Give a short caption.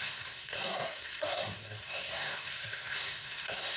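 A metal spatula stirring and scraping rice around a wok, with many short scrapes and knocks over a steady sizzle as the added sugar melts and gives off water.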